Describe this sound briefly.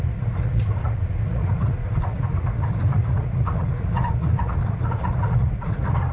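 Car driving along a gravel dirt road: a steady low engine and road rumble with frequent small knocks and rattles from the rough surface.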